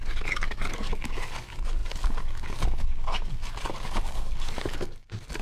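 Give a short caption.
Clear plastic shrink wrap being torn off a trading-card blaster box and crumpled in the hands.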